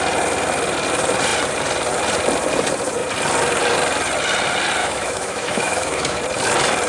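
Motorcycle engine running steadily while riding at low speed, mixed with wind and road noise.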